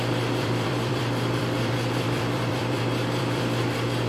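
Steady low machine hum of commercial kitchen equipment running, unchanging throughout.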